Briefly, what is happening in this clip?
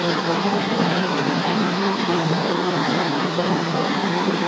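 Fast mountain stream rushing over boulders, a steady noise of white water.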